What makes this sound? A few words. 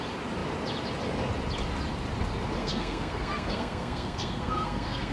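bird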